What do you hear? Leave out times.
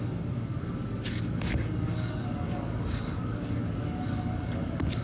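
Phone handling noise: a few light knocks and taps.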